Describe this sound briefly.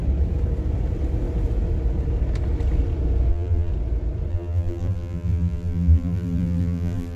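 Steady engine and road rumble heard from inside a four-wheel-drive vehicle on a rough, bumpy track.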